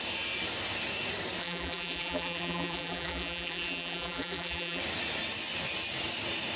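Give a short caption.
Electric welding arc burning on a pipe fitting.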